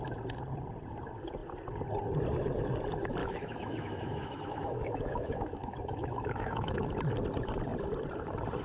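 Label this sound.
scuba bubbles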